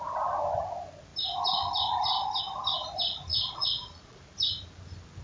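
A small bird chirping in a quick run of about ten short, high notes, roughly four a second, then one more after a brief pause. A softer, lower sound lies under the chirps.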